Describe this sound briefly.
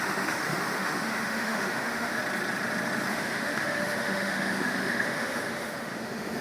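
Heavy lorry engine running steadily as it hauls a multi-axle abnormal-load trailer past.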